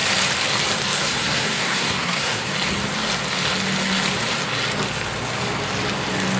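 Diced vegetables sizzling in a nonstick frying pan while a spatula stirs them, with light scraping of the spatula on the pan.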